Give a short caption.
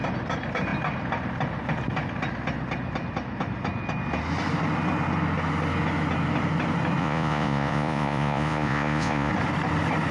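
Tata Hitachi Zaxis 650 excavator's diesel engine running steadily as it digs and loads.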